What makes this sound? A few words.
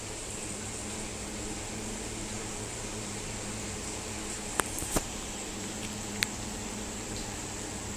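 mechanical hum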